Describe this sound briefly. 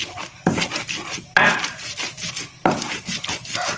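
Chili and andaliman pepper being ground with a stone pestle in a stone mortar.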